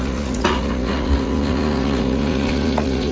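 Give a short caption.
Cecotec coffee machine running with a steady hum, its pump moving water, with a few faint clicks.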